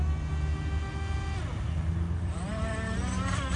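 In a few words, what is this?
RC boat motor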